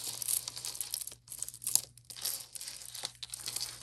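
Packaging crinkling and rustling as it is handled, with scattered small clicks.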